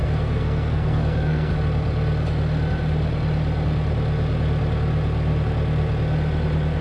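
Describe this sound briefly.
1968 Ford 5000 tractor's four-cylinder engine idling steadily.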